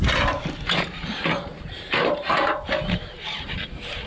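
Baitcasting reel being cranked in while fighting a large bass, with several short, loud rushes of noise in the first three seconds.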